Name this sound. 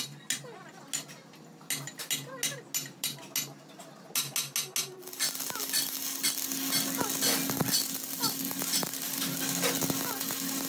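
hammer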